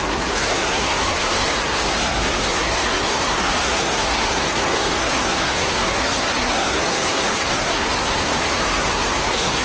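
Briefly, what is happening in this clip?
Heavy rain pouring down steadily onto corrugated metal roofs, with water running off the roof edges: an even, unbroken downpour.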